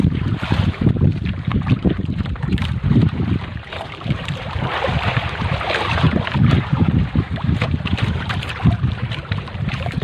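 A wet trammel net hauled by hand over a boat's side, with water splashing and dripping off the mesh and lapping at the hull. Wind buffets the microphone with an uneven low rumble.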